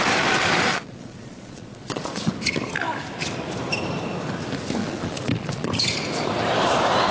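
Crowd applause that cuts off abruptly about half a second in. It is followed by sharp single knocks of a tennis ball being bounced and struck on an indoor hard court, a few at a time over the next few seconds, with the arena noise building again near the end.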